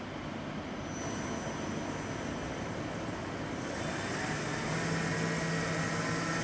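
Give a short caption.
Johnford TC-35-CS CNC lathe running: the spindle drive whines up and back down in pitch.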